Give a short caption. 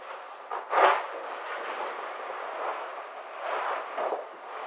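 Rustling and scraping of clothing as a pair of denim jeans is unfastened, pulled off and tossed aside, with a few sharp clicks and knocks among the rustle.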